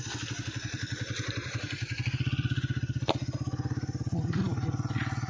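An engine running steadily with a fast, even throb, and a single sharp click about three seconds in.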